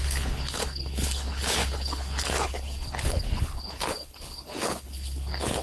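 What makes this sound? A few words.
cow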